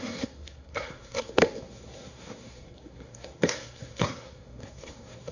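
Cardboard box being opened by hand: the packing tape slit and the flaps pulled open, with several sharp taps and knocks of handling, the loudest about one and a half seconds in.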